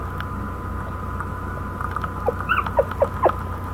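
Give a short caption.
Newborn Maltese puppies squeaking and whimpering in short, high cries.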